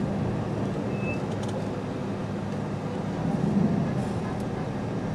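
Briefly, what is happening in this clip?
Steady low rumble of a car in traffic heard from inside the cabin.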